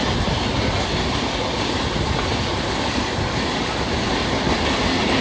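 Passenger express train running along the track, a steady loud rumble of wheels on rail heard from on board a coach.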